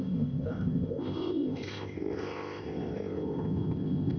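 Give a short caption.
A group of motorcycles revving and pulling away, several engines overlapping, their pitch rising and falling repeatedly as the riders open the throttle.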